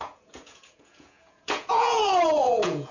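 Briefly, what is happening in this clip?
Small hard plastic clicks and knocks as toy wrestling figures and a miniature table are handled and set down in a toy ring.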